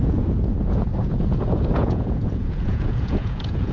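Wind buffeting the microphone of a camera moving along with runners: a steady, loud low rumble.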